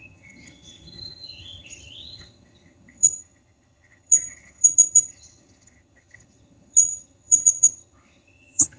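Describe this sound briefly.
Blue-crowned hanging parrot (serindit) calling for a female.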